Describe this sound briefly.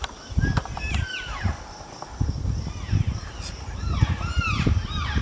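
Elk cows and calves calling.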